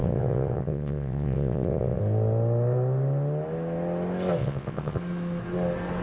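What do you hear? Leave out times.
Sports car engines accelerating hard, revving up through the gears: the engine note climbs in pitch again and again and drops back at each shift.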